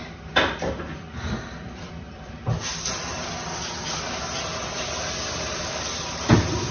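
A few light knocks, then a handheld shower is turned on about three seconds in and its spray hisses steadily, with a single thump near the end.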